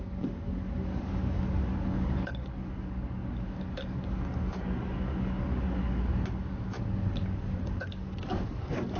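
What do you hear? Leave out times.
Shelby Daytona's V8 being cranked on a hard start after sitting for three months, turning over steadily without catching.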